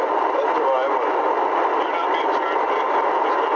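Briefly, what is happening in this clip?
Indistinct, muffled voices under a steady loud hiss, with a thin, tinny sound and no low end; the words cannot be made out.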